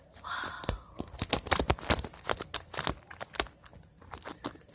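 A thin plastic-paste bubble (B'Loonies wobble bubble) being squeezed and handled close to the microphone: a run of sharp crackles and crinkles, densest in the middle and thinning out near the end.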